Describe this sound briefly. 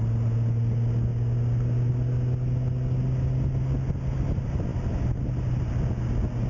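Nissan 350Z's V6 engine pulling steadily on the road.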